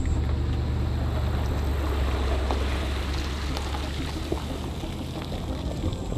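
Pickup truck engine running low and steady as it pulls an empty boat trailer up a ramp out of the water, with water pouring and splashing off the trailer. The engine hum fades near the end as the truck moves away.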